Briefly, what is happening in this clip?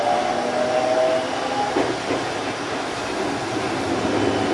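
Odakyu 30000-series EXE Romancecar pulling away and accelerating.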